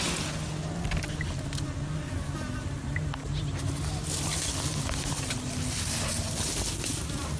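A fly buzzing, its hum wavering slightly in pitch, with a few sharp clicks about halfway through.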